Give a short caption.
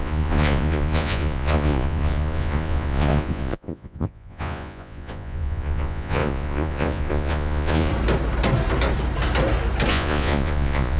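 Scrap yard din: scrap metal appliances clanking and knocking as they are handled, over a steady low rumble.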